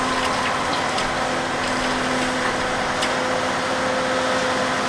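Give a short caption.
Hyundai HX220AL tracked excavator's diesel engine and hydraulics running under load, a steady drone with a held whine, while it dumps wood chips and digs into the pile.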